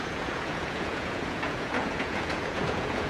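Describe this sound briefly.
A steady hiss with scattered light ticks, like rain pattering on a surface.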